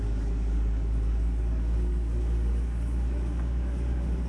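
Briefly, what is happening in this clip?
Cabin noise of a Boeing 737-800 taxiing on its CFM56 engines.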